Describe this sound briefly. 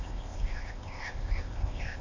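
Wind rumbling and buffeting on the microphone, with faint short bird chirps scattered through.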